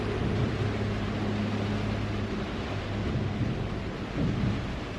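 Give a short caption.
A harbour ferry under way: a low, steady engine hum with loud rushing and churning water from the wake behind the boat.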